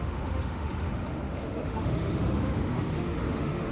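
City street traffic noise: a steady rumble of vehicle engines and tyres, with a faint high squeal coming in about one and a half seconds in.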